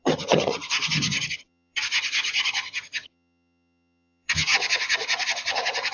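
Paintbrush scrubbing paint onto a canvas in quick back-and-forth strokes, blocking in a first coat; three faint spells of brushing with short pauses between, the last starting about four and a half seconds in.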